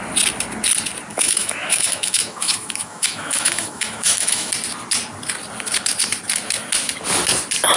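3x3 plastic puzzle cube being twisted by hand: irregular sharp plastic clicks, a few a second.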